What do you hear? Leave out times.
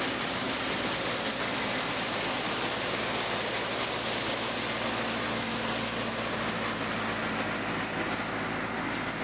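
1987-model Fiat tractor engine running steadily under load, driving a belt-driven guar thresher, its drive and threshing drum adding a dense, continuous rattle and rush over the engine's hum.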